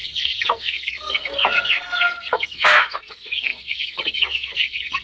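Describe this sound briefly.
A flock of Aseel chicks peeping in a dense, continuous high chorus.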